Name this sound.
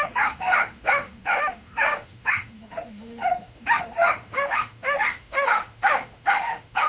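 dog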